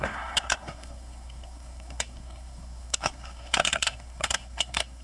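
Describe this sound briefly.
Irregular sharp clicks and knocks of a camera tripod being handled and readjusted.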